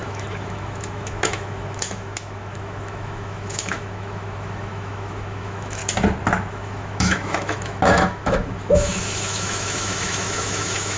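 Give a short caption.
Tap water running into a stainless steel sink as fresh blue swimming crabs are rinsed and cleaned by hand.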